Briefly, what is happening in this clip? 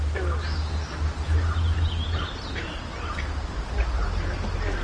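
Birds chirping and calling in short, scattered notes over a low, steady rumble.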